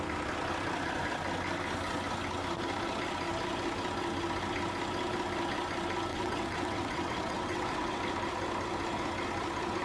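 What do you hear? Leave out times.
IMT 542 tractor's diesel engine started from cold.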